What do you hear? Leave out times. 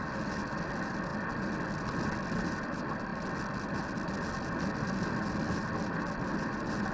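Steady wind rush and road noise on the microphone of a camera mounted on a road bicycle riding at speed.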